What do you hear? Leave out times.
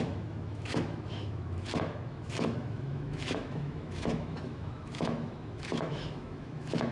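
A metal cleaver chopping through a bunch of leafy green stems onto a round wooden chopping block.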